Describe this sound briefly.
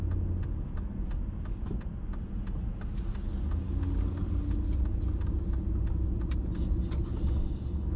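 Car engine and road noise heard from inside the cabin while driving: a steady low rumble.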